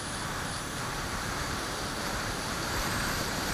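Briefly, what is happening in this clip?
Wind rushing over the onboard camera of a HobbyKing SkyFun FPV flying wing in flight, with the thin whine of its electric motor shifting pitch as the throttle changes.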